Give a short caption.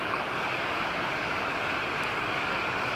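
Steady rushing of water from small cascades spilling over rocks into a river pool.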